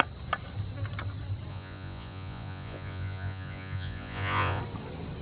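Insects making one steady, high-pitched drone, with a few light clicks about half a second in and a short rustling noise near the end.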